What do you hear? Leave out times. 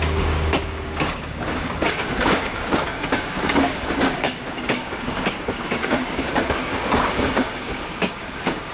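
Passenger carriage wheels clicking and clattering over rail joints as a heritage train rolls past.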